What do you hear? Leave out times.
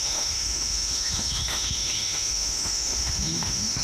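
Steady, high-pitched chorus of forest insects droning without a break.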